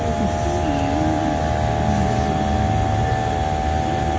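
Steady machine hum made of several constant tones over a low rumble, holding level throughout.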